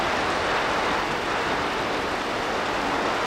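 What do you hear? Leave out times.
Audience applause in a large concert hall.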